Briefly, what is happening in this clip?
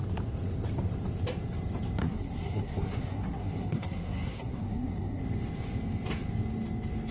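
Moving train heard from inside the carriage.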